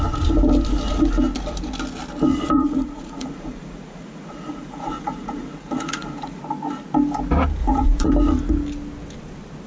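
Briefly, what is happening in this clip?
Clicks, knocks and rubbing of plastic and rubber parts handled inside a porcelain toilet tank as the old flapper and its chain are unhooked and pulled off.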